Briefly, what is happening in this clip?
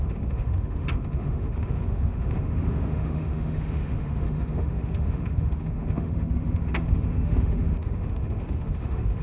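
Jeep Cherokee XJ engine running through a water crossing, with water rushing and splashing.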